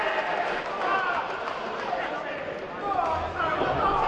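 Indistinct speech over steady background noise.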